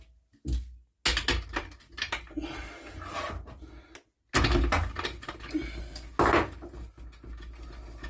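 Clicks, knocks and clatter of tools and small metal parts being handled while working on a petrol strimmer, over a low rumble of handling noise, with one louder knock about six and a half seconds in.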